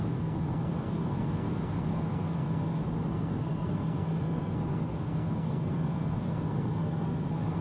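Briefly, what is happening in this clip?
Cabin noise of a Cessna P210 Silver Eagle's Rolls-Royce turboprop in flight, heard from inside the cockpit: a loud, unchanging low drone with a few thin steady tones above it.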